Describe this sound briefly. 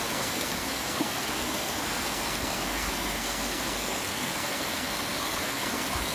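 Shallow stream running fast over a stony bed and riffles, a steady hiss of rushing water.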